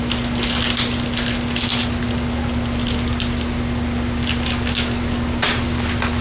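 Scattered light clicks and knocks of hand tools being picked through and handled, the sharpest about five seconds in, over a steady low hum.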